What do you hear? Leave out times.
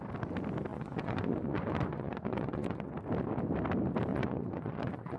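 Wind rushing on the microphone of a camera on a moving bicycle, a loud steady buffeting with many small knocks and rattles from the ride over the path surface.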